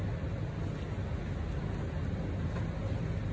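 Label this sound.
machine hum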